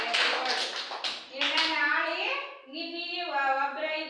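A group clapping in applause, dying away about one and a half seconds in, followed by children's voices drawing out words.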